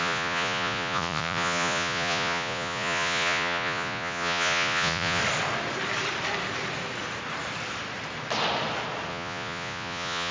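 Ice hockey play on an indoor rink: skate blades scraping the ice and stick and puck knocks, with sharp knocks about half a second in and again near eight and a half seconds in, over indistinct voices.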